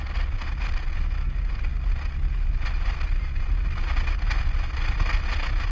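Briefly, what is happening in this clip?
Nissan Navara ute cruising at a steady speed on a sealed highway, heard from inside the cab: a constant low rumble of engine and road with an even hiss of tyres and wind.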